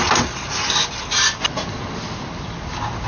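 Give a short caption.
Hands working a bicycle trigger shifter and its steel inner gear cable.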